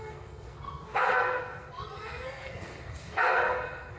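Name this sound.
dog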